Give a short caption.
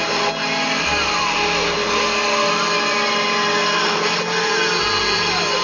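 CNC router spindle running steadily while a small bit carves an end-grain wooden cutting board, with a whine that repeatedly rises and falls in pitch as the cutter moves across the wood.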